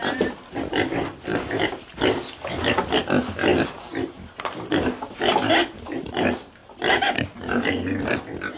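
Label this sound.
pig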